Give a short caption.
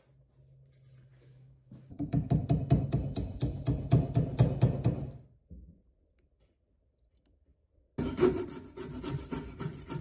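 Wood being hand-sanded with sandpaper in repeated scratchy spells.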